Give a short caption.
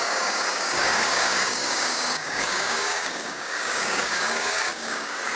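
A Crain Super Saw undercut saw with a diamond blade runs steadily, cutting into the bottom course of a brick hearth.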